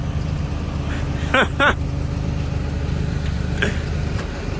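Engine idling steadily, with a short two-part voice sound, a yelp rising and falling twice, about one and a half seconds in.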